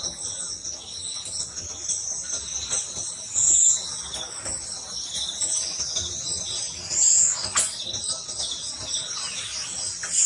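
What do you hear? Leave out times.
Steady high-pitched chorus of insects.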